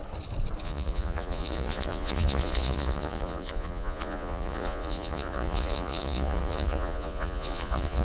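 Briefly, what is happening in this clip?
Enduro mountain bike riding down a rocky trail: tyres crunching over rock and loose gravel, with frequent sharp clicks and rattles from the chain and bike over the bumps and a steady low rumble.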